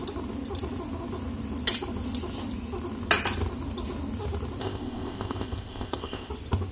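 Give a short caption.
A metal spoon clinking against a pot as ghee is spooned in: a few sharp clinks.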